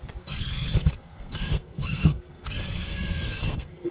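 Power drill running in four short bursts, the last about a second long, drilling out the aluminum rivets of a computer case.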